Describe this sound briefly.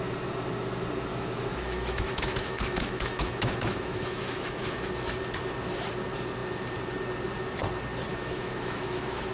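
Steady hum of commercial kitchen equipment.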